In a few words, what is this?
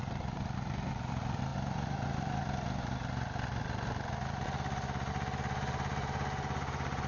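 tractor engine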